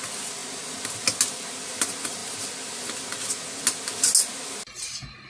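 A knife cutting through soft steamed bottle-gourd rolls, its blade clicking against a steel plate in light, irregular taps, the loudest about four seconds in.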